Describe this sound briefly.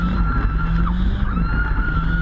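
Nissan 200SX S14's turbocharged four-cylinder engine running hard through a drift, its pitch rising and falling as the throttle is worked, heard from inside the cabin, with a steady high whine that breaks off and comes back.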